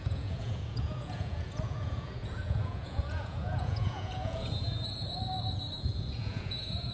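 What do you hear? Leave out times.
Basketball dribbling on a hardwood gym floor, with players' and spectators' voices echoing around a large hall.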